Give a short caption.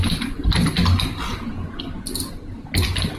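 Computer keyboard being typed in short runs of key clicks with brief pauses between them, as HTML tags are entered in a code editor.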